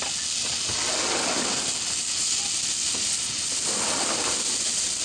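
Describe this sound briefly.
Steak searing on a hot gas flat-top griddle: a steady, high-pitched frying sizzle.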